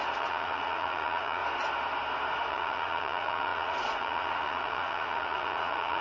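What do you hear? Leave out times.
CB radio receiver tuned to about 27.18 MHz in the 11-metre band, putting out steady static hiss, with faint, unintelligible voice fragments now and then coming through the noise.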